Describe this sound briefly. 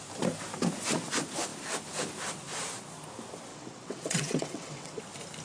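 Ferrets scrambling and playing: irregular light knocks, clicks and scuffles.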